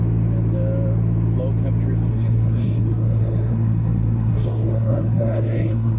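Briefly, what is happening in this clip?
Steady low hum of a car's idling engine heard from inside the cabin, with a man talking over it.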